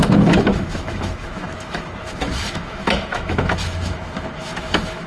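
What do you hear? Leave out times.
Scattered knocks, clunks and rattles as the plastic fuel tank of a 1992 Arctic Cat Kitty Cat snowmobile is worked loose and handled, over a faint steady hum.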